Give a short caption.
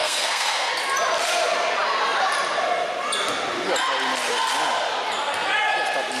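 A basketball bouncing on a hardwood gym floor during a free-throw routine, with the voices of players and spectators echoing around a large gymnasium.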